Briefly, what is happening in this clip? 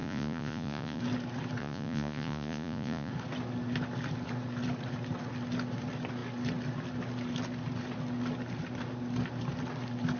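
Magic Chef 20-pound washing machine in its wash agitation on an extra small load at the lowest water level: the motor hums steadily, with water churning and light splashing over it.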